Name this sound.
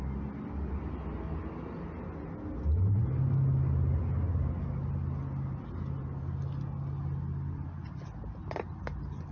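vehicle engine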